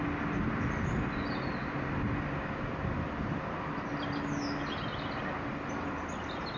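Small birds chirping in short bursts over a steady low rumble, with a low hum that comes and goes.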